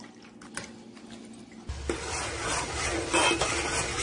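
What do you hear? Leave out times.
A sequence of kitchen preparation sounds.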